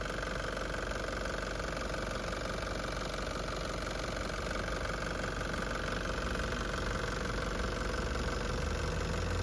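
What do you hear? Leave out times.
Nissan ZD30DD 3.0-litre direct-injection diesel idling steadily.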